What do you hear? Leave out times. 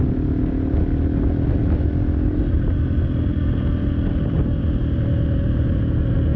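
Yamaha Serow 250's air-cooled single-cylinder engine running through an FMF Powercore 4 aftermarket exhaust, heard from the rider's seat.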